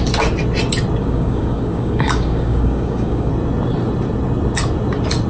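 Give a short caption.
Close-miked eating sounds.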